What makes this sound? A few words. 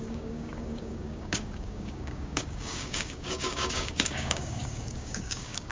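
rustling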